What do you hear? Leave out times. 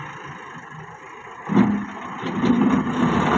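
Massey Ferguson tractor's diesel engine running at low revs.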